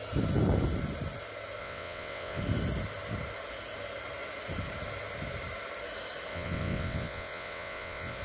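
Hair dryer switched on and blowing hot air steadily, its motor whine rising briefly as it spins up at the start and then holding even.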